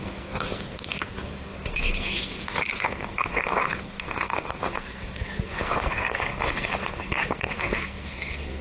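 Close-up handling of a darts grip-wax product and its packaging: a few sharp clicks, then two spells of faint scratchy, crinkling rustles.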